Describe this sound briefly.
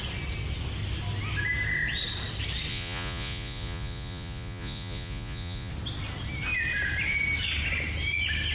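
Many small aviary birds of several kinds chirping and calling, short twitters and whistled glides overlapping one another.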